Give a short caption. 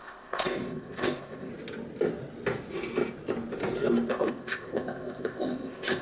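Scattered light clicks and rattles of hands handling wiring and crimped spade connectors inside an espresso machine's metal housing.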